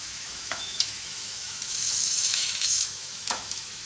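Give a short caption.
A rice-flour patishapta crepe sizzling in a non-stick frying pan as it is rolled up with a wooden spatula, with a few light knocks of the spatula against the pan.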